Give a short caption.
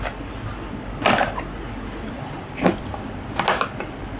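Four sharp knocks and clinks from handling a glass jar of chocolate spread and a table knife on a wooden table.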